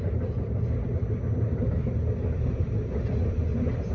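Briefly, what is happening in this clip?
Staten Island Railway R44 subway car running along the line, heard from aboard: a steady, loud rumble of wheels on the rails and the car's running gear.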